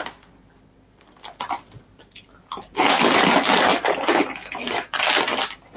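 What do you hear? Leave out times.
A plastic snack bag crinkling as it is handled and reached into.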